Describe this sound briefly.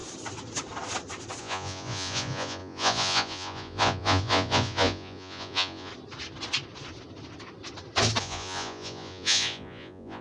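Hammer tapping PVC wall panels into place.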